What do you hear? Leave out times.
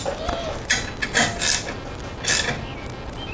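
Irregular light metallic clicks and scrapes as a baffle is fitted into the Miata's single exhaust tip by hand.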